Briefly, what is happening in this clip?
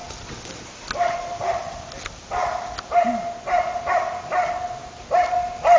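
A puppy barking repeatedly in short, high yips, in bouts with pauses.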